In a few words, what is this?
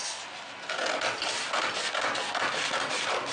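scissors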